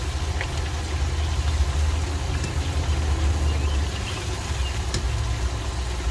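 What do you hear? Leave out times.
A steady low rumble under a simmering pan of sauce, with a few light clinks of a metal ladle against the wok as sauce is spooned over a whole fish.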